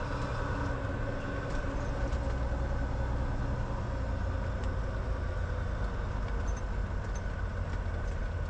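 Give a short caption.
Volvo semi truck on the move: steady low diesel engine rumble with road noise.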